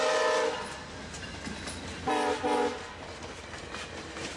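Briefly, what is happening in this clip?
VIA Rail locomotive 904 (a GE P42DC) sounding its multi-note air horn as a salute while passing.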